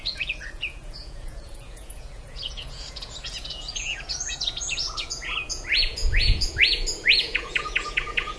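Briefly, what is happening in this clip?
Several songbirds singing together in a spring dawn chorus, with trills, chirps and very high thin calls overlapping throughout.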